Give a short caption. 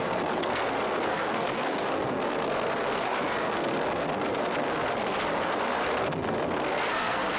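Helicopter in flight, heard as a loud, steady rush of engine and air noise, with wind buffeting the microphone.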